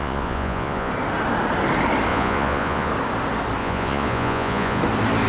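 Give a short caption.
City street traffic: a steady hum of cars and engines.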